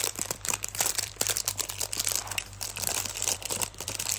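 Thin clear plastic packet of modelling-clay sticks crinkling and rustling in irregular crackles as it is opened and handled.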